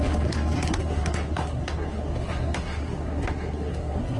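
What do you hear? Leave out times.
Irregular small clicks and taps of plastic and metal laptop parts being handled, as a laptop motherboard and its bracket are worked loose. A steady low hum runs underneath.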